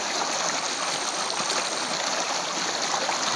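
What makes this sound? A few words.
stream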